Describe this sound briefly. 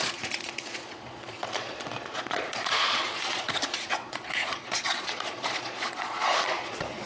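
Wrappers of 2013-14 Panini Select hockey card packs crinkling in dense bursts as the packs are handled and one is torn open.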